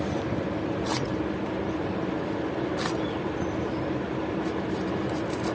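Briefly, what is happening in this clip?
Ridge gourd skin being scraped and shaved off against the blade of a boti, a soft scraping with a few sharp clicks, over a steady low hum.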